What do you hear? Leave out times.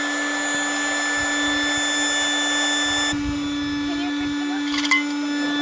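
Small electric air pump running with a steady hum and rush of air as it inflates a rubber boat.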